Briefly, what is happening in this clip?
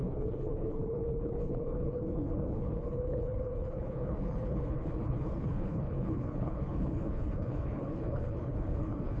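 Wind rushing over the microphone on a fast downhill bicycle ride, a steady, loud rumble with a faint hum running through it.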